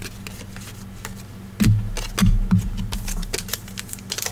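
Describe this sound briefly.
Trading cards being handled: a few light clicks and taps.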